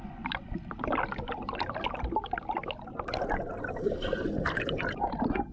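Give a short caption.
Pool water gurgling and sloshing with crackly, bubbly splashes. The sound changes abruptly a few times, as one short clip cuts to the next.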